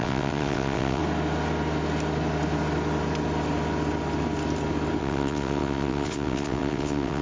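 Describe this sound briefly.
John Deere 2210 compact tractor's three-cylinder diesel running steadily while its front PTO-driven snowblower chews and throws snow, with scattered crunching ticks of snow going through the blower.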